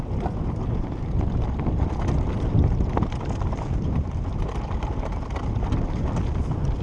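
Off-road motorcycle ridden over rough, bumpy ground, heard through a helmet-mounted camera: heavy wind buffeting on the microphone over the engine, with scattered short knocks from the bumps.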